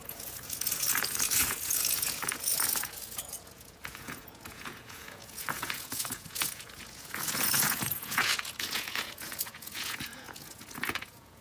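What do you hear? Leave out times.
Costume jewelry being handled: metal chains and pieces clinking and jangling in irregular bursts.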